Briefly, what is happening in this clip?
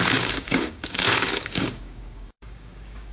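Metallic foil on a slime mound crinkling and crackling as hands press, crumple and pull the slime apart, in dense runs of crisp crackles.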